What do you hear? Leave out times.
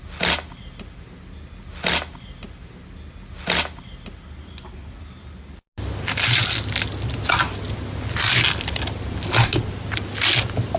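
Hands squeezing and pressing slime mixed with foam beads and white granules, giving crunchy crackling and squishing with sharp pops.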